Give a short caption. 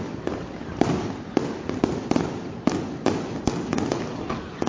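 Fireworks display.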